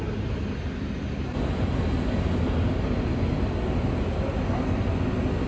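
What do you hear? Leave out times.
Steady rushing machinery noise with a low hum from a continuous biomass carbonization furnace, its gas burners and blowers.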